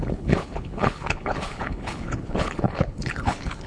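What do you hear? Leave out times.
Close-miked biting and chewing of Black Sapphire grapes, seedless and eaten with the skin on, heard as a dense, continuous run of small wet mouth clicks.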